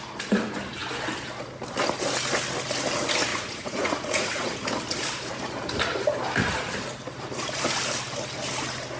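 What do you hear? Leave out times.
Water trickling and splashing in uneven swells.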